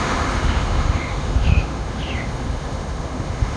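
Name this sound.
sprinkler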